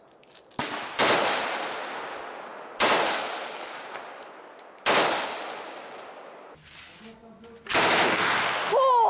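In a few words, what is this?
rifle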